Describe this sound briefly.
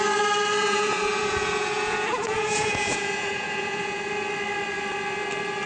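DJI Mavic quadcopter's propellers whining, a steady hum of several tones that slowly grows fainter as the drone flies off into the distance.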